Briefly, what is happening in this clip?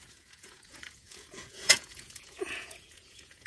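Aluminium cooking pot and steel bowl being handled on the ground: a few sharp metal clanks.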